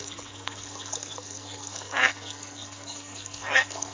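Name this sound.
duck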